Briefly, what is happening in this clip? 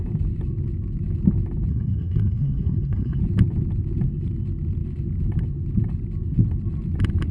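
A car driving slowly along a rough dirt track, heard from inside the cabin: a steady low rumble of the engine and tyres.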